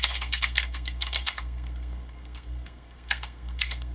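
Typing on a computer keyboard: a quick run of keystrokes in the first second and a half, then a few separate key presses, entering a short terminal command.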